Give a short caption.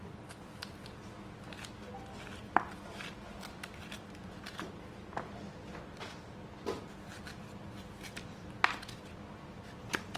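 A kitchen knife cutting into a hollow chunk of raw bitter melon to core out the white pith and seeds, making irregular crisp cutting crunches and clicks.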